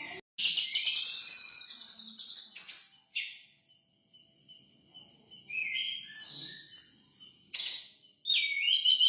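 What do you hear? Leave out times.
Orange-headed thrush singing.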